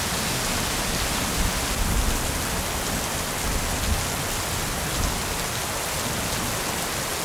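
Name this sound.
thunderstorm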